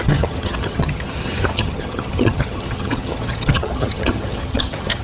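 Two people chewing and biting mouthfuls of curry and flatbread, with many short, irregular mouth clicks and smacks.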